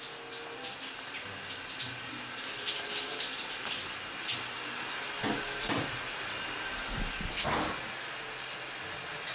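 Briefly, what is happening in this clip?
A shower running behind the bathroom door, a steady hiss of water that grows louder as the door swings open.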